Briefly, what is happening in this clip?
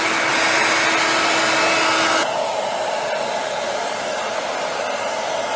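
Electric hair dryer blowing steadily to dry wet paint.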